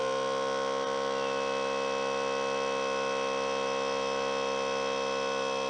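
Harbor Freight Central Pneumatic 3-gallon oil-free hot dog air compressor running on power from a 410-watt inverter: a loud, steady motor-and-pump drone with a strong buzzing whine. It settles to a fixed pitch after spinning up at the start, showing that the inverter can run the compressor.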